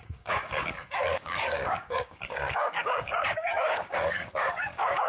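Several dogs barking repeatedly in quick bursts, with pigs grunting among the barks.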